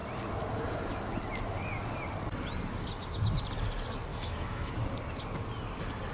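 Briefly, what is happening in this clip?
Open-field ambience with small birds chirping intermittently.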